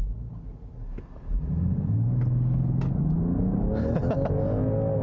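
2021 Land Rover Defender 110's turbocharged inline-six with electric supercharger, heard from inside the cabin: a low rumble at first, then about a second and a half in the engine revs up hard under full-throttle acceleration from a stop, its pitch climbing, with a brief drop in pitch near the end as the automatic shifts up.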